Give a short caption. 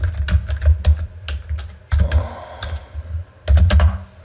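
Typing on a computer keyboard in irregular bursts of keystrokes, with a few louder, heavier key strikes.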